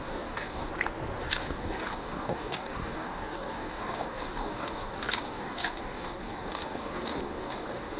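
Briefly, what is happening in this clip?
Close-miked chewing and biting of crispy fried tofu and fried sausage, with many small sharp crunches and mouth clicks throughout.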